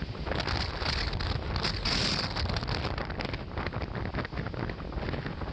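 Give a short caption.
Heavy typhoon-driven surf breaking and churning, with strong wind buffeting the microphone.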